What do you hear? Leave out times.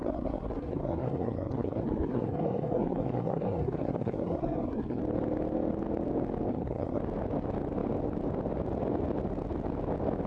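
Motorcycle engine heard from on board while riding, its pitch rising and falling with the throttle over a steady rush of noise.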